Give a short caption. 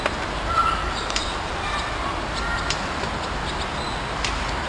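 Steady outdoor background noise with a few faint, short high chirps.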